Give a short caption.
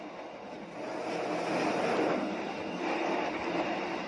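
Train running along the track: a steady rumble of wheels on rail with a few faint clicks.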